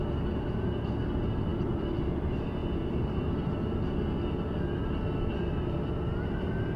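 Steady road noise of a car driving at speed, heard inside the cabin: tyre rumble and engine drone, with a faint whine rising in pitch near the end.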